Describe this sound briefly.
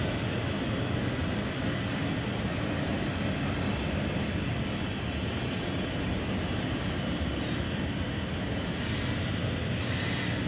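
HO-scale model train running along the layout track.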